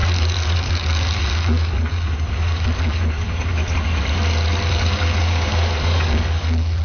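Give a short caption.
Demolition derby car engines running and revving, heard close up from a camera mounted on a car, with a heavy steady drone and pitch rising and falling as the engines rev.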